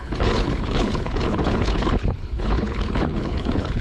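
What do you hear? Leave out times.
Propain Tyee CF full-suspension mountain bike ridden fast down a rooty dirt singletrack: knobby tyres rolling over dirt and roots, with a constant clatter of knocks from the bike over the bumps and a heavy rumble of wind on the camera microphone.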